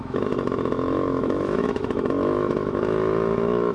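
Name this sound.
dirt bike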